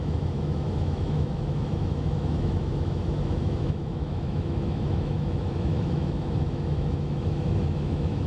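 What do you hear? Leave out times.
Steady cabin drone of an Airbus A319 airliner in flight, heard from a window seat over the wing.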